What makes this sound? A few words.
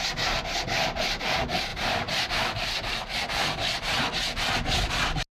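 sandpaper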